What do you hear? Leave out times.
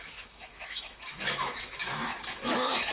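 Shiba Inu puppies playing together, giving short yips and whines.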